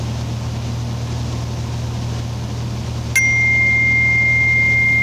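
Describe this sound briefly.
Steady low drone of a Mooney's piston engine and propeller in the cabin.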